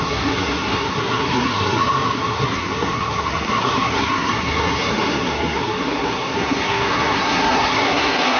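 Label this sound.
electric train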